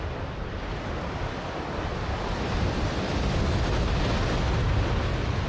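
Ocean surf washing onto the beach, swelling louder about halfway through as a wave comes in, then easing. Wind rumbles on the microphone underneath.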